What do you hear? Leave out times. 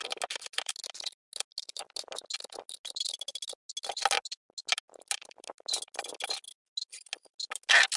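Hand socket ratchet clicking in quick runs while turning bolts on a portable generator, with metal tools clinking. Two louder metal clanks.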